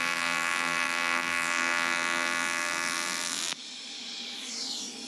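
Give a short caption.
TIG welding arc on aluminium plate, a loud steady AC buzz as a bead is laid with a filler rod.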